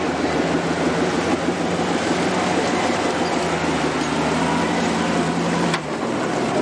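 Range Rover-based off-road trial car's engine running hard at steady revs as it crawls up a rock section, easing off about five and a half seconds in.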